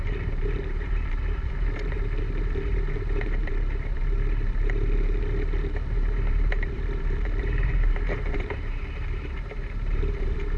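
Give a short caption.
ATV engine running steadily at low trail speed, with a few brief knocks and rattles as the machine rides over the rough, rocky, root-covered dirt trail.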